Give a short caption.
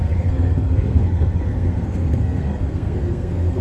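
Nankai 1000 series electric train heard from inside the driver's cab while running.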